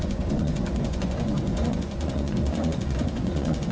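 Hand crank winding the double-barrel spring motor of a tabletop salon gramophone: the winding ratchet chatters in a fast, even run of clicks, the ratchet's "стрекочет" (chirring).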